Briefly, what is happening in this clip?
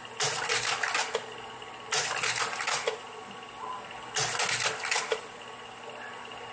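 Kodak Carousel 650H slide projector changing slides.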